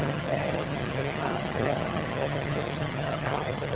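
Street noise with a vehicle engine running at a steady level, over scattered voices of people nearby.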